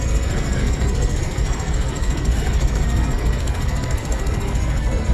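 Steady rumble of an MTR IKK-Train electric multiple unit running along the line, heard from inside the carriage.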